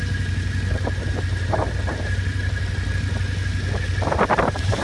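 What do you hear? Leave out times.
ATV engine running at a fairly steady speed, with rubbing and bumping on the microphone.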